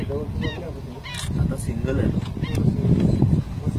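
Bar-headed geese honking: a run of short nasal calls, about two a second, over a steady low rumble.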